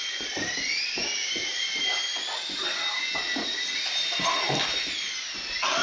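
Small toy quadcopter's rotor motors whining, the pitch rising and falling as it is steered, with scattered light thumps underneath.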